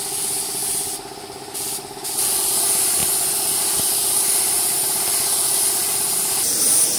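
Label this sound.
spray gun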